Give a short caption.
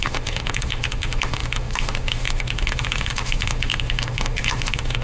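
Typing on a Keychron Q10 aluminium Alice-layout mechanical keyboard with hand-lubed switches (nylon housings, POM stems) and Krytox 205g0-lubed stabilizers.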